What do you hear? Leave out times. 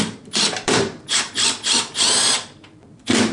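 Cordless drill-driver with a T15 Torx bit backing screws out of a dishwasher's door panel, the motor whirring in several short runs with brief pauses between.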